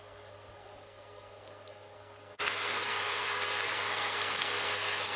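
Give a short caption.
Vegetable fritter batter frying in hot oil in a pan.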